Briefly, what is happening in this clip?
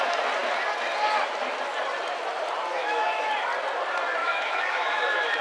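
Ballpark crowd: a steady babble of many overlapping spectators' voices calling and talking, with no single voice standing out.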